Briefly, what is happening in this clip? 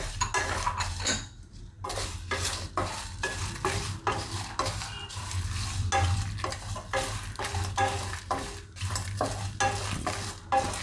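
Wooden spatula stirring and scraping dry whole spices and grated coconut around a kadai as they dry-roast without oil: a steady run of irregular rattling scrapes.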